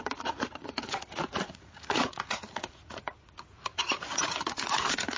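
A razor-blade knife slicing through a thin plastic seltzer bottle, the plastic crackling and crinkling in quick, irregular clicks. The crackling comes in spurts: strong about one and a half seconds in, thinning out, then dense again over the last two seconds.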